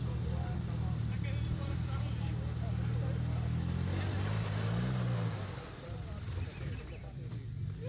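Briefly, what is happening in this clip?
Off-road vehicle engine running steadily.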